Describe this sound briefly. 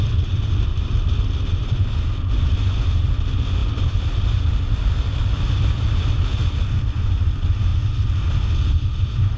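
Wind rushing over the camera microphone on a moving motorcycle at road speed, with engine and tyre noise underneath.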